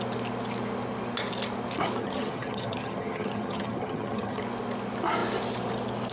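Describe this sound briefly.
Lock pick and tension wrench working the pin stack of a brass Brinks padlock fitted with spool security pins, single-pin picking: faint, irregular small metallic clicks and scrapes, a few louder clicks among them, over a steady low hum.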